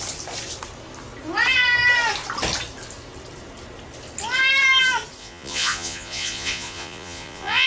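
Wet domestic cat meowing while being bathed: three long meows about three seconds apart, each rising then falling in pitch, with water pouring and splashing over it between the calls.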